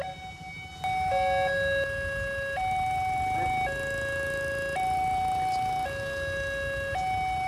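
Railway level-crossing warning siren sounding a two-tone alarm, switching between a higher and a lower tone about once a second, with a brief dip just after the start. It means the barriers are down and a train is approaching.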